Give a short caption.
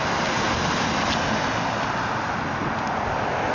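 Road traffic passing.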